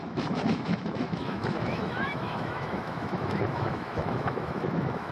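Indistinct shouts and chatter of young footballers, over wind noise on the microphone.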